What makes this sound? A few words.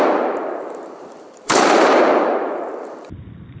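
rifle gunshot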